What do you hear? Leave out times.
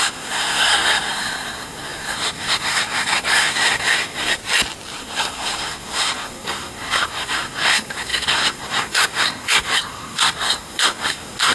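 Small hand shovel scraping and carving packed snow, cutting out an igloo doorway.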